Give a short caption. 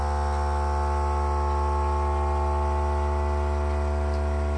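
Suction pump motor humming steadily as a thin flexible suction catheter draws water from a jug.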